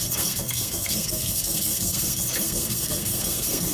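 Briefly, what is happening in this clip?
Steel usuba knife blade rubbed back and forth by hand on a wet whetstone, a steady gritty scraping of repeated sharpening strokes.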